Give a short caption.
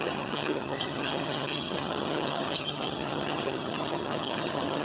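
Freight train rolling slowly past in reverse, its wheels clacking and rattling over the rails.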